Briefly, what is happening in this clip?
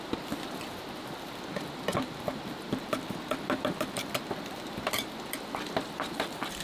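Metal spoon clinking and scraping against a stainless steel bowl while stirring a thick paste: many irregular sharp clicks over a steady hiss.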